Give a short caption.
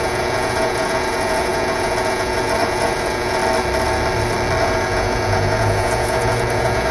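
Violet ray high-frequency electrotherapy machine running, its glowing glass electrode and coil giving a steady electrical buzz.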